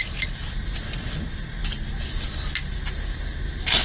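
Spine of a Buck knife scraped down a ferrocerium rod: a few light ticks as the blade is set against the rod, then one sharp scraping strike near the end that throws sparks into the tinder.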